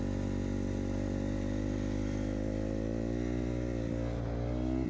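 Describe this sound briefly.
Dirt bike engine running under way.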